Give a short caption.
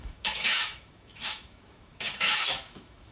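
A dog's front-paw nails scraping strokes down a sandpaper nail board: about seven short rasps.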